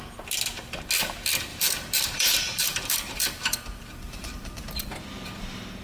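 Hand ratchet clicking as a socket loosens the sway bar end link nut on the front strut, about three strokes a second, giving way to fainter, quicker ticks in the last couple of seconds.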